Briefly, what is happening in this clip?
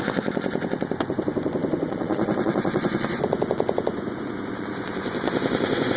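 A motor vehicle engine running close by with a rapid, even pulse, steady in level.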